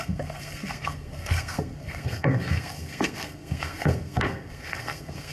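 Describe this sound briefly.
A hand kneading and squishing ground-meat meatball mixture in a glass mixing bowl.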